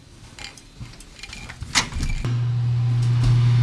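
A click, then a steady low electric hum starts about halfway through and carries on: a water dispenser running as a cup is filled with water.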